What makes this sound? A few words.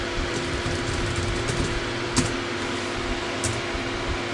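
hum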